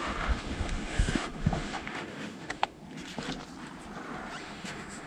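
A climber's hard breathing at high altitude, with a few sharp clicks and scrapes of gear or boots on rock.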